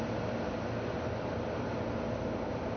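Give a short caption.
Steady hum heard in the driving cab of a JR East E233 series electric train standing still, with a few constant tones and no change in level.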